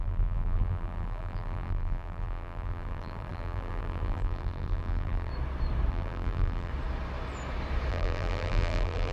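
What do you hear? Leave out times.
NOHAB-built diesel locomotive approaching at the head of a freight train.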